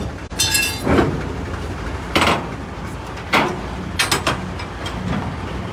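Steel shipping-container doors being unlatched and swung open: several sharp metal clanks from the locking bars and door hardware, a second or so apart, over a steady background noise.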